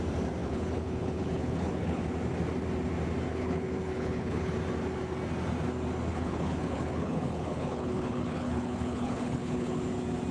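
Steady, loud apron noise beside a parked Boeing 777-300ER: a constant jet-turbine roar with a thin high whine and low steady hums, the running noise of the parked airliner's power and air supply during boarding.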